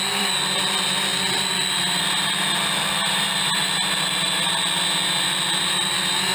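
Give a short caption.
Hexacopter's six electric motors and propellers whining steadily, heard from the camera mounted on the craft.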